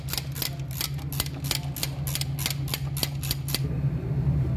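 Ratchet wrench clicking, about four to five clicks a second, as a bolt is tightened; the clicking stops a little before four seconds in. A steady low hum runs underneath.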